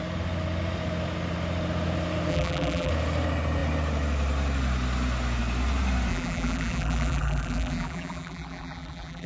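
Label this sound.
truck engine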